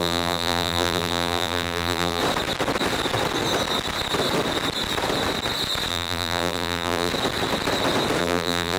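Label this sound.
firecrackers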